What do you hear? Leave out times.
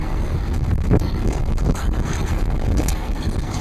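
Motorcycle engine running steadily while riding, with wind and road noise on the microphone.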